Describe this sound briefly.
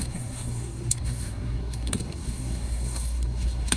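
Hand-operated oil pump being stroked to push refrigeration oil from a jug into a scroll compressor, with a few sharp clicks, over a steady low mechanical hum.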